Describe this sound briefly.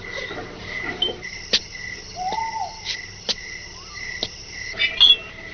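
Crickets chirping in a faint, steady, evenly repeating pulse.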